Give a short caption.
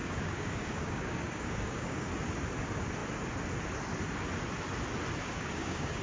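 Waterfall cascading down a sloping rock slab: white water rushing steadily and unbroken.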